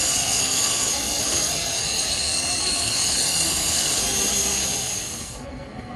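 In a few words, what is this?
hiss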